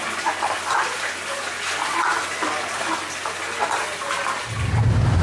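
Irregular light knocks and clicks as rubber tennis-ball cores are set into the cavities of a cast-metal mould tray, with one sharper knock about two seconds in. Near the end a low steady rumble comes in.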